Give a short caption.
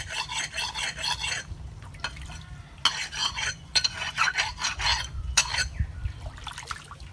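A cast copper knife blade being ground back and forth on a wet stone.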